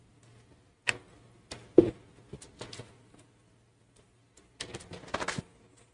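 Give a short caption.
Board duster rubbing and knocking against a whiteboard as writing is erased.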